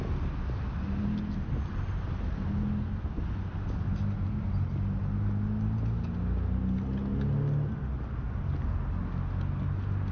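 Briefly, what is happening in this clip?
Road traffic on a city street: cars driving past, a steady rumble of engines and tyres.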